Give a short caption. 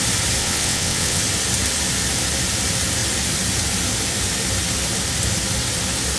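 Strips of raw meat sizzling on the hot grate of a Philips smokeless indoor grill.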